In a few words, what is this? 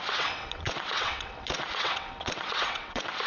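rifle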